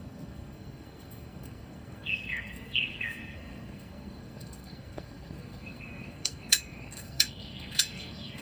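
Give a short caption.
Birds chirping in several short bursts of quick repeated notes, over a low steady outdoor hiss, with scattered sharp clicks in between.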